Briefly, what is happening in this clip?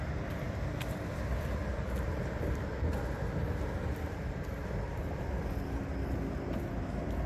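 Steady low rumble of distant road traffic.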